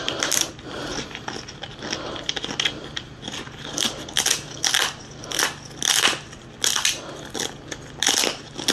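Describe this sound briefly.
Macaw biting and crunching food in its beak: irregular sharp crunches and clicks, with a few louder snaps.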